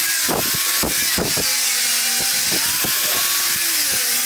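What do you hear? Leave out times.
Handheld angle grinder with a sanding disc sanding a wooden stair rail. The hiss of the disc on the wood runs throughout, and the motor's pitch dips and recovers as the disc is pressed into the wood and eased off.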